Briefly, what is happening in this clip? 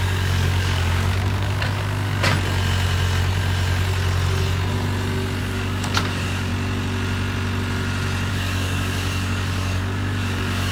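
Small crawler excavator's diesel engine running steadily as it digs, with a handful of short sharp knocks from the working machine scattered through.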